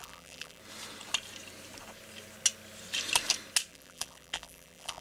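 Plastic parts of a Transformers Deluxe Bumblebee action figure clicking and clacking as it is handled and clipped into robot mode. The clicks are small, sharp and irregular, about a dozen in all, bunched around the middle, over a faint low hum.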